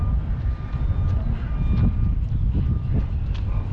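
Steady low rumble of wind buffeting the microphone, with a few faint clicks.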